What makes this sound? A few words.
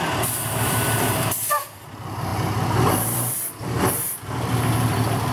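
tow truck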